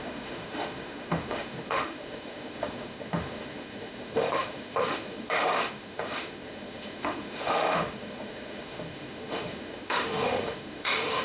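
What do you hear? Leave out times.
Wooden spatula scraping chopped bell peppers off a wooden cutting board into a frying pan and stirring them into the frying onions: irregular scrapes and knocks against the pan over a faint steady sizzle.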